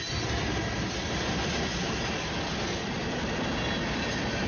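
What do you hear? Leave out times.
Freight train of tank cars rolling past close by, its steel wheels squealing against the rails with a high, steady screech over the rumble of the cars.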